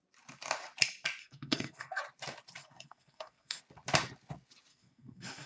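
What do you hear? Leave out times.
A hockey card hobby box being torn open and its foil packs handled: irregular bursts of tearing, crinkling wrapper and rustling cardboard, broken by short pauses.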